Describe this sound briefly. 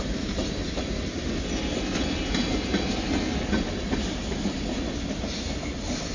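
Freight cars of a Norfolk Southern mixed manifest train rolling steadily past, a continuous rumble with wheels clacking over the rail joints.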